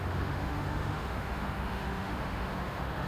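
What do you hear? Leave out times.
Sport motorcycle engine running as the bike laps a kart circuit, heard from trackside as a steady low drone.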